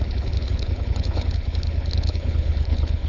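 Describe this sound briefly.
Yamaha Super Ténéré's parallel-twin engine running at low revs as the motorcycle rolls slowly down a rough gravel track, a steady low rumble.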